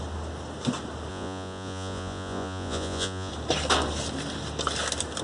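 Cardboard LP record sleeves being handled and slid over one another: faint rustles and a few light taps, most of them in the second half.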